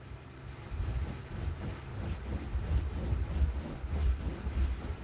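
A scrap of carpet scrubbed back and forth over a diamond-plate toolbox lid, a continuous scratchy rubbing as polish is worked into the metal.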